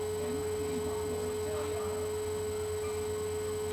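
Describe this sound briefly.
Steady electrical hum with a constant mid-pitched whine running under faint room tone.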